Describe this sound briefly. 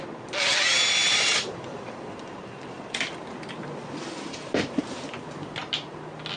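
Cordless Makita impact driver backing out bolts on the front of a Honda K24 engine's timing-chain area.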